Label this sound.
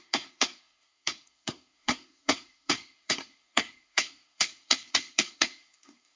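tool strikes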